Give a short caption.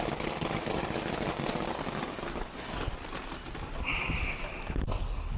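Steady rain falling, an even hiss of drops, with a few sharp knocks.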